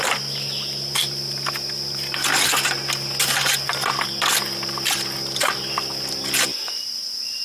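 A steady high insect drone, with scattered clicks, scuffs and knocks of hands and a paint roller working in gravel at the foot of a cinder-block wall. A low steady hum underneath cuts off about six and a half seconds in.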